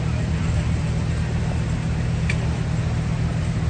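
Steady low rumble of a car's engine and road noise heard from inside the cabin, with one light click midway.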